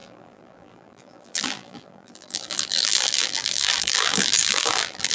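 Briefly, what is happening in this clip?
Foil wrapper of a baseball card pack being torn open and crinkled by hand.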